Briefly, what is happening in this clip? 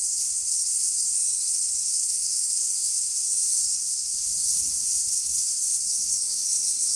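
Cicada singing at close range: one continuous, steady, high-pitched buzz with no pauses.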